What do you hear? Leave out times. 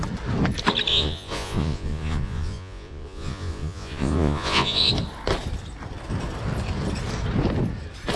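BMX bike riding over a concrete skatepark: a steady low rumble of tyres rolling on concrete and wind on the bike-mounted microphone, with scattered knocks and clicks from the bike.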